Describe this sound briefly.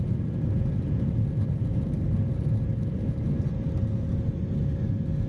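Airbus airliner's jet engines spooling up to takeoff thrust, heard from the cabin over the wing.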